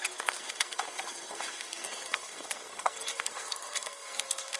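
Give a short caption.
Digging with a spade: irregular sharp knocks and scrapes of the blade in soil, mixed with footsteps in jandals.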